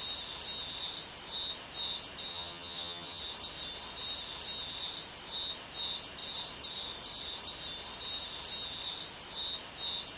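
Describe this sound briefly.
Steady high-pitched chirring of an insect chorus, like crickets, unbroken throughout, with a faint regular pulse underneath.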